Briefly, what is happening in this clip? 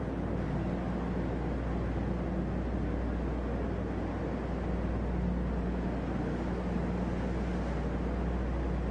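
Engine of the UHAC tracked amphibious vehicle running with a steady low drone while its tracks churn the water, in the enclosed steel well deck of a dock landing ship.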